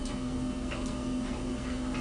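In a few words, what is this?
ticking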